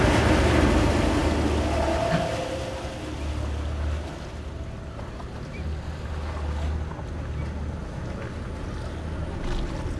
Hamburg, Deutschland - Pontoon and tourist boat
On the pontoon. Landungsbrücken near the Elbphilharmonie. Some tourist boats berthing. At the backyard, sounds of the Hamburg harbor.
Platz der Deutschen Einheit, Hamburg, Germany, 19 April 2019